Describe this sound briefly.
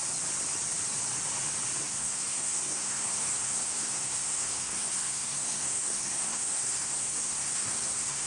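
Summer cicada chorus: a steady, high-pitched drone with no break, over a wash of hiss.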